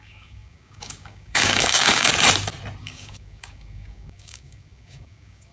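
Crisp fried chicken cutlet being pulled out of a soft bun: a crackling, tearing burst about a second long, starting about a second in, followed by a few faint clicks.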